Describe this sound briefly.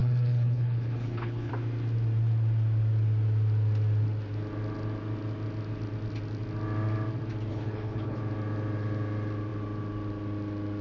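Toyota MR2's four-cylinder racing engine running hard at high revs.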